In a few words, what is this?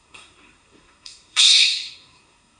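parrot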